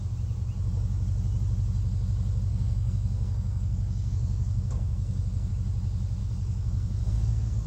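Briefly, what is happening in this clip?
1965 Chevy C10 pickup's engine idling through its new mufflers, a steady, quiet exhaust rumble.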